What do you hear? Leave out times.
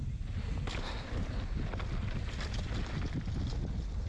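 Mountain bike descending a rough dirt and gravel trail: a steady rumble of tyres over the ground with scattered clicks and rattles from the bike, under heavy wind noise on the action camera's microphone.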